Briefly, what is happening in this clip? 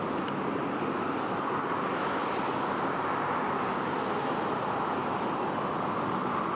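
Steady city street traffic noise.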